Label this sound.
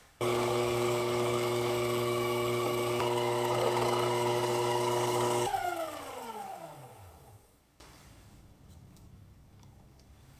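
lathe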